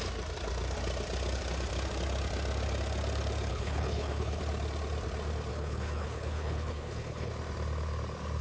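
Old four-cylinder Farmall tractor engine running steadily at low speed as the tractor is driven slowly past, a deep even rumble. A brief click sounds right at the start.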